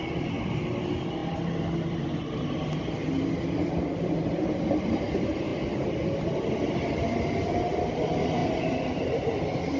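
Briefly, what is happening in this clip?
Class 345 Elizabeth line electric multiple unit running past along the platform: steady electric traction hum over wheel-on-rail rumble.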